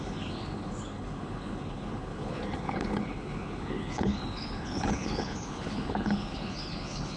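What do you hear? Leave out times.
Woodland ambience with birds chirping faintly, broken by a few sharp knocks and clicks.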